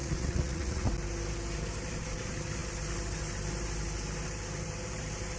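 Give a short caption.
Fishing boat's engine and deck machinery running, a steady drone with a constant hiss over it.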